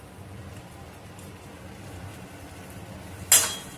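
Potatoes, onion and bay leaf frying quietly in mustard oil in an aluminium kadai, over a low steady hum. About three and a half seconds in, a brief loud scrape as the steel spatula is worked through the pan.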